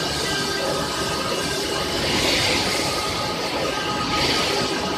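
13-die aluminium rod breakdown wire drawing machine running: steady mechanical noise with several steady whining tones over a rushing sound, and two louder hissing surges about two and a half and four and a half seconds in.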